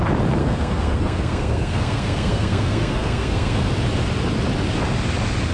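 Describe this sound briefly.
Wind rushing over the camera microphone during a fast speedriding descent, loud and steady.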